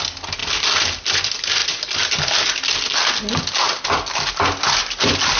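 Baking paper crinkling and rustling in repeated strokes as hands press and stretch pizza dough across a paper-lined baking tray.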